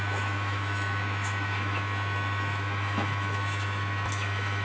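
Steady low electrical hum, with a few faint soft clicks of a man chewing a mouthful of instant noodles.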